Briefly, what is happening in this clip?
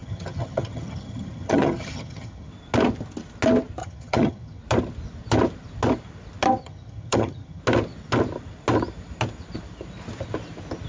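Machete chopping into the husk of a young green coconut.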